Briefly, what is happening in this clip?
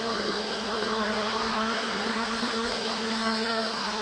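Small JJRC X1 quadcopter's brushless motors and propellers whining in flight, the pitch rising and falling as the throttle changes.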